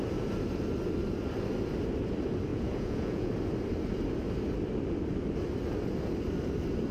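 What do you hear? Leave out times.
2009 KTM 125 EXC Six Days two-stroke single-cylinder engine with an aftermarket KTM Racing exhaust, running under way on a dirt track.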